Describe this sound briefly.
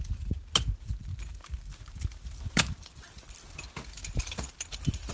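Ice axe picks and crampons striking and biting into snowy ice: a run of sharp knocks.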